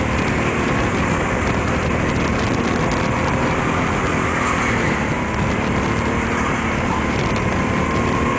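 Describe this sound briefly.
A go-kart's small engine running hard, heard from the driver's seat, its pitch rising and falling over and over as the throttle opens on the straights and eases for the corners.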